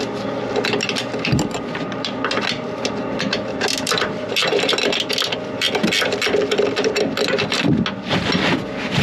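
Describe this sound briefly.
Hand socket ratchet clicking in runs as suspension nuts and bolts are backed out, with metal tools and parts clinking and knocking between runs.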